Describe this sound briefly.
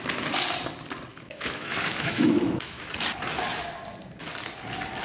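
Foil potato-chip packets crinkling as they are shaken and emptied, with crisps tumbling into a steel bowl in several noisy bursts.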